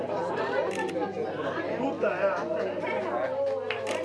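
Overlapping chatter of several people talking at once in a large indoor hall; no single voice stands out.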